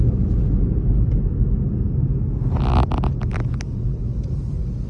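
Steady low rumble of a car, heard from inside the cabin. About two and a half seconds in, a brief scratchy noise with a few clicks sounds close to the microphone.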